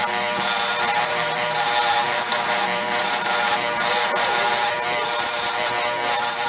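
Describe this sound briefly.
Wire wheel brush spinning on an electric motor's shaft, scratching rust off a steel letterpress quoin key held against it, over the motor's steady hum.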